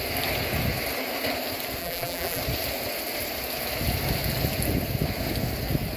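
Rain falling steadily in a hurricane downpour. Wind gusts buffet the microphone in low rumbling swells, about a second in and again from about four seconds in.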